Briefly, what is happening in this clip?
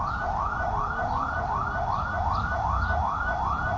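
An escort vehicle's siren in yelp mode.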